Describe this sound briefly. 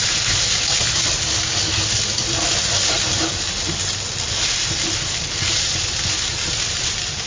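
Uncooked rice, Chinese long beans and pork sizzling as they are stir-fried in a wok, with a spatula scraping and tossing the mix in repeated strokes.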